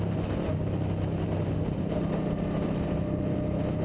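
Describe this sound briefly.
Suzuki Boulevard M109R V-twin cruiser engine running steadily at highway cruising speed under a constant rush of wind and road noise, its note shifting slightly a few times.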